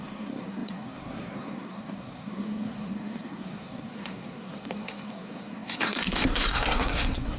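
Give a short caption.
Small metal clicks and scrapes of fishing pliers and a lip-grip working the lure's hooks free from a landed barramundi.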